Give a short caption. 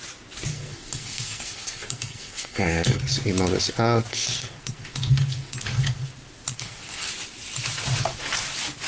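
Scattered quiet clicks of a computer mouse and keyboard keys as a list is randomized.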